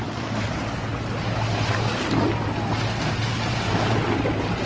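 Boat running underway: a steady engine hum, with water rushing past the hull and wind buffeting the microphone.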